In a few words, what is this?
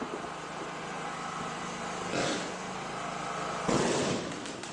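fireworks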